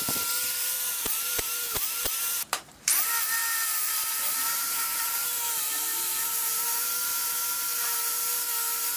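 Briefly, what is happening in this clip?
Angle grinder with a wire wheel brush, running and scrubbing rust off small steel hacksaw parts: a steady motor whine over a loud hiss.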